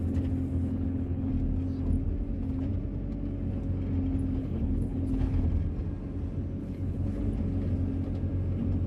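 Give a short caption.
Wheeled excavator's diesel engine running steadily under load, heard from the operator's cab, its tone wavering a little as the boom and bucket dig and lift soil.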